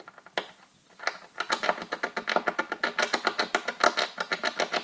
Rats Gnawing, Scratching, Squeaking and Scuttling
Rats scratching and gnawing on the wooden joists in my ceiling. They are also heard scuttling and squeaking. Recorded using a Sony PCM D100 using the built-in microphones.
I made this recording to prove to my landlord that there was a problem with rats in the house.
gnawing, rats, rodents, scratches, scratching, scuttling, squeaking